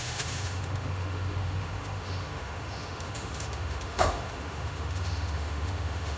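Steady low hum of an electric glass-top hob heating a pan of oil, with no sizzle yet. A short burst of noise comes just after the start, and a single sharp knock about four seconds in.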